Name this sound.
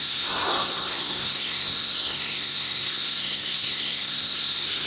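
insects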